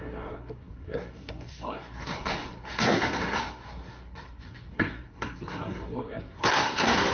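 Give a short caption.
Indistinct voices talking, too quiet and unclear to make out words, with a few short knocks and clatters from objects being handled.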